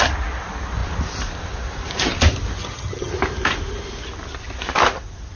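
Firework packs and cardboard boxes being handled and set down: a handful of sharp knocks and taps, the loudest about five seconds in.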